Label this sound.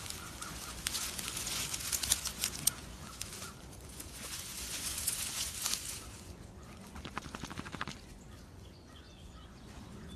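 brush rustling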